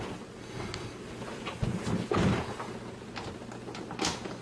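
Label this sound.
toy jeep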